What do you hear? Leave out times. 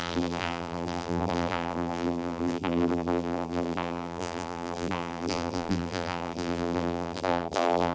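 Background chatter and scattered knocks echoing around a large indoor cricket net hall.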